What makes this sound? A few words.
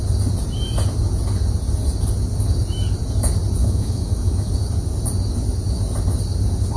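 bird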